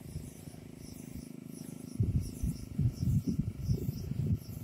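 Insects chirping in a steady, repeating high-pitched pulse, with a few low muffled thumps in the middle.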